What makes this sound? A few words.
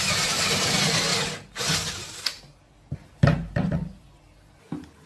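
power drill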